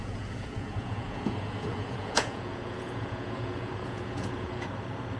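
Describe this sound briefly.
Steady low mechanical hum.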